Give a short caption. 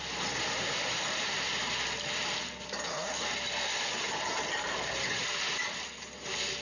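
Road-rail excavator's engine running under load while its sleeper-changer attachment drags a concrete sleeper through the track ballast, the stones crunching and clattering.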